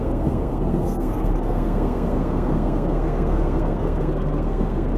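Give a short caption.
Narrow-gauge passenger train running steadily: a continuous rumble of the coach's wheels on the rails with a low hum underneath, heard from an open coach window.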